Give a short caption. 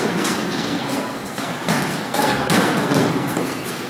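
Boxing sparring.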